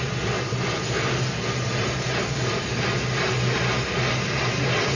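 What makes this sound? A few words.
welding torch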